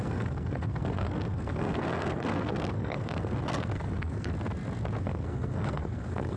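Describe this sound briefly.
Wind buffeting the microphone of a moving TVS Ntorq scooter, over the scooter's engine and road noise.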